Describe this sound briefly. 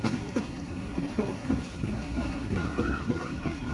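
Moving passenger train heard from an open coach window: a steady rumble of the wheels on the rails, with irregular clacks as the wheels pass over rail joints.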